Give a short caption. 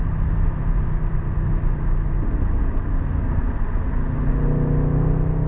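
Jaguar XF engine through a muffler-deleted exhaust, heard from inside the cabin while driving.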